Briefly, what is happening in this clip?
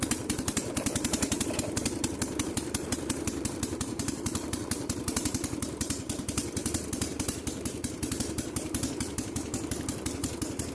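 Engine of a Sears Super Tandem SS12 garden tractor running steadily while the tractor drives along, with a fast, even firing beat.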